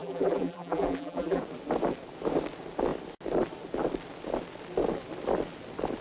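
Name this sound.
footsteps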